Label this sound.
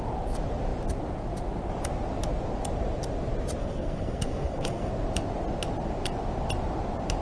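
footsteps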